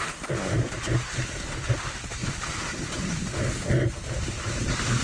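Skis running over wet, slushy snow: a steady hiss of the bases and edges on slush, with uneven low rumbling from wind on the microphone.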